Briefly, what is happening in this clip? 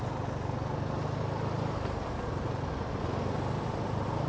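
Kymco Downtown 350i scooter's single-cylinder engine running while riding in city traffic, a steady drone that shifts in pitch now and then with the throttle.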